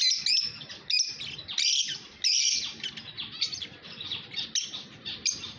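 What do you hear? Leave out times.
Caged lovebirds chattering: fast, high, scratchy chirps in quick runs.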